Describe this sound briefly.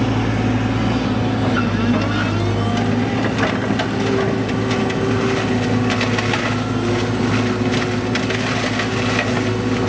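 Excavator-mounted forestry mulching head shredding brush and small branches. The machine drones steadily, its pitch sagging and recovering as the rotor takes load, with constant crackling and splintering of wood being chipped.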